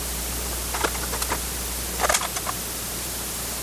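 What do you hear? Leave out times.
Plastic clicks and knocks from a rear-view mirror dash cam's housing as it is handled and turned over on a workbench.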